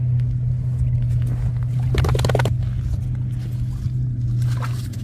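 A brief animal call, about half a second long, roughly two seconds in, over a steady low hum; a short faint chirp follows near the end.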